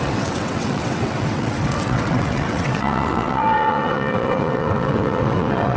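Steady city street noise, then, after a cut, church bells ringing: a strike about three and a half seconds in and another about five and a half seconds in, each with long ringing tones at several pitches.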